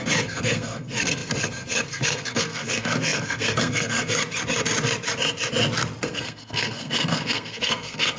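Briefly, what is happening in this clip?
Jeweler's saw cutting through thin metal sheet in rapid, even back-and-forth strokes, with a few brief pauses, piercing out the background of an engraved design.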